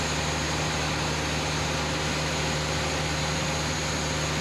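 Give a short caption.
Cabin noise of a single-engine Cessna in cruise: the piston engine and propeller drone steadily under a wash of wind noise.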